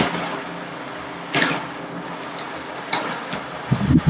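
A few sparse, sharp clicks of computer keys, about a second or more apart. Near the end comes a cluster of low thumps, louder than the clicks.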